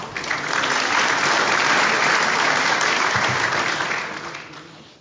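Congregation applauding, beginning abruptly and fading out near the end.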